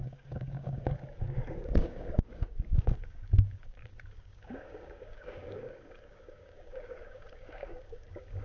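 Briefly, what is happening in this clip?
Muffled water noise picked up with the camera underwater: a steady wash.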